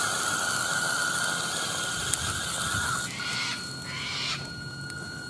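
Axial Wraith 1.9 RC crawler's electric motor and geared drivetrain whining steadily as it drives, then dropping back about two and a half seconds in, with two short bursts of throttle as it climbs into the brush.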